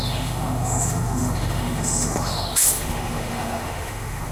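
Small birds chirping and twittering in short high calls, some falling in pitch, over a steady low hum. There is one short sharp sound about two and a half seconds in.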